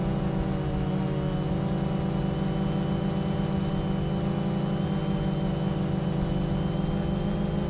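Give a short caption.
A drone's electric motors and propellers running steadily, close to the onboard camera, their pitch dipping briefly a few times as the throttle eases.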